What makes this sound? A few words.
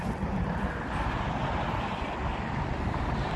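train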